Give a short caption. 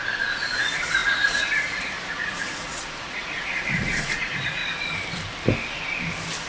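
Nature-sound background track of small birds chirping and twittering over a steady outdoor hiss.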